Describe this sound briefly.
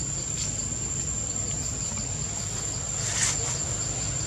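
Insects droning on one steady high-pitched tone.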